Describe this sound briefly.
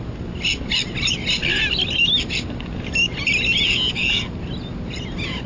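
A flock of rainbow lorikeets feeding at close range, giving bursts of short, high-pitched calls.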